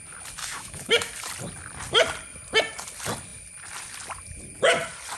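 A dog barking: about five short, single barks at irregular spacing, the loudest one near the end.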